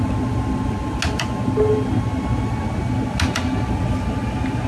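Laptop touchpad buttons clicked: two pairs of sharp clicks about two seconds apart, over a faint steady hum.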